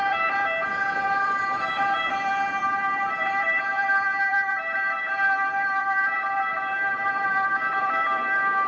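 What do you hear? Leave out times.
Italian ambulance's two-tone siren sounding continuously as the ambulance drives past.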